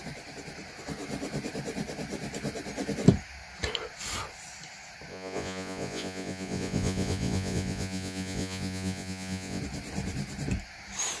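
Graphite pencil shading on textured drawing paper: a faint, rapid run of short scratching strokes. There is a sharp tap about three seconds in, and the strokes pause briefly around four to five seconds.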